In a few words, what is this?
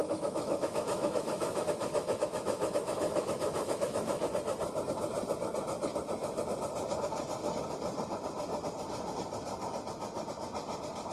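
steam locomotive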